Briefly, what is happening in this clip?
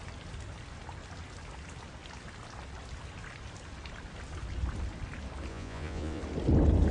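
Steady rain falling.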